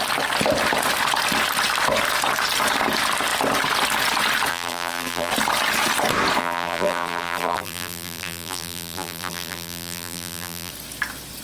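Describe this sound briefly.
Jamaican fried dumplings deep-frying in the oil of a DeLonghi Roto deep fryer.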